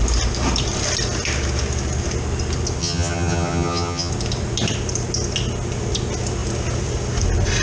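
Fish fillets frying in melted butter in a skillet: a steady sizzle with many small, irregular crackles and pops.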